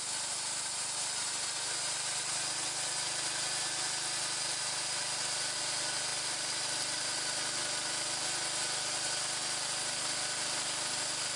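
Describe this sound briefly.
Small engine on a two-post bandsaw sawmill head running steadily at speed, driving the band blade as it cuts along a squared log.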